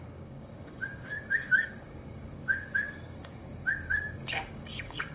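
Pet budgerigar whistling short, clear notes in little groups of two to four, then a few brief scratchy chattering sounds near the end.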